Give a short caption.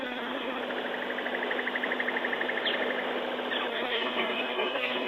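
Daytime bush ambience.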